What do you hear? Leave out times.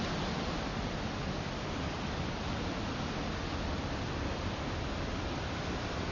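Steady rushing noise of wind buffeting the microphone, mixed with the rush of a snowmelt stream.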